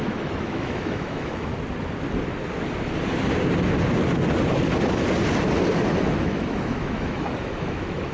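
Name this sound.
ocean waves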